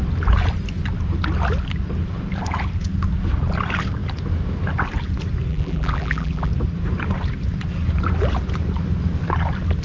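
Kayak paddle strokes splashing and dripping in calm water, roughly one stroke a second, over a low steady rumble.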